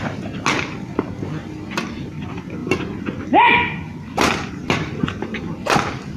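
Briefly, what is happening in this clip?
Badminton rally.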